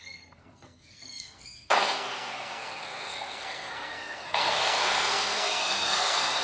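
Handheld electric circular saw starting suddenly about two seconds in, then cutting through a wooden board, louder from about halfway through as the blade bites into the wood.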